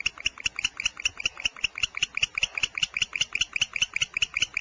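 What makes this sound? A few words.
barn owl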